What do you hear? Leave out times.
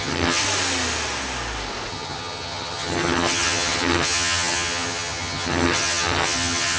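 2014 Mercedes-Benz CLA 250's turbocharged 2.0-litre four-cylinder, fitted with a TurboKits diverter valve spacer, revved in about a dozen quick blips that climb and fall back to idle. Each blip ends in a short rush of air from the diverter valve as the throttle shuts, the sound the spacer is fitted to bring out.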